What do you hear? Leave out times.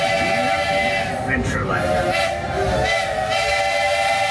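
Steam whistle blowing a sustained chord in long blasts, with a few short breaks. It sounds over the rumble of the moving Walt Disney World Railroad train.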